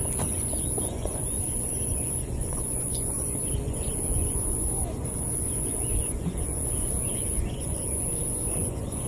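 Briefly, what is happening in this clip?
Outdoor ambience.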